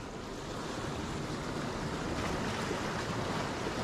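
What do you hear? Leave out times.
Sea surf washing in and out around shoreline rocks, with wind on the microphone.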